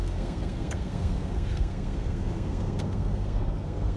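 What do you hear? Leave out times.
Steady engine and road rumble of a moving vehicle heard from inside its cabin.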